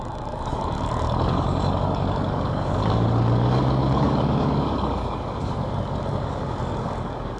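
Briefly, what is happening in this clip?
Scania 142M's 14-litre V8 diesel running steadily at low speed, heard from the cab roof beside its exhaust stack.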